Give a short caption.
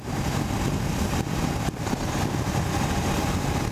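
2014 Honda CBR500 motorcycle riding at a steady road speed: wind noise rushing over the microphone, with the engine's steady drone beneath it.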